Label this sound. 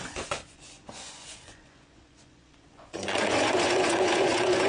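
sewing machine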